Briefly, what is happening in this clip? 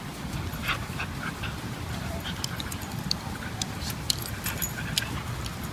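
Two dogs play-fighting, giving scattered short yelps and whimpers over a steady low background hiss.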